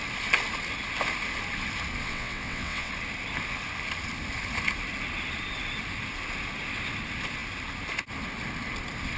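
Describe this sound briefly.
Water rushing and splashing past the hulls of an A-class catamaran sailing upwind, with frequent short slaps of small waves against the hull and wind on the microphone.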